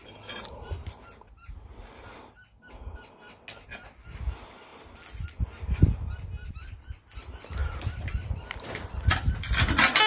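Small steel shovel digging and scraping into rocky, gravelly soil, with stones clattering against the blade. The scraping grows louder near the end.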